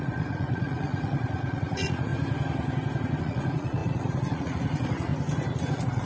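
A vehicle's engine running steadily on the move, with a low, even hum and road noise, and a short click about two seconds in.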